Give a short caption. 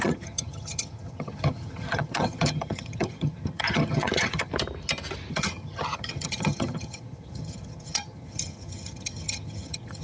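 Metal hand tools clinking, tapping and knocking against the truck's evaporator housing and its fasteners as the housing is unbolted.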